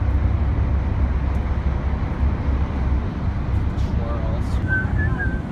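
City street ambience: a steady low rumble of traffic. A faint, thin, wavering high tone comes in near the end.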